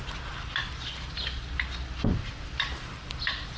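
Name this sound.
engine bearing cap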